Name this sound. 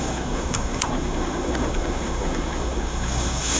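deer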